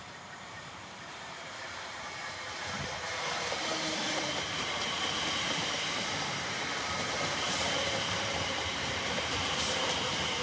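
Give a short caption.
Class 345 electric multiple unit running on the tracks.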